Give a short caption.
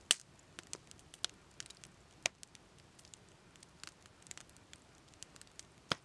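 Wood fire crackling, with sparse, irregular sharp pops, some much louder than others. Before and after the crackling, cut in abruptly, is a steady rushing noise.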